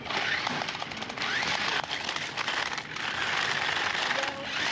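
Small electric motors of a toy remote-control stunt car whining as it drives fast over rough paving, the whine rising and falling in pitch, with a crackly rattle of the wheels on the ground.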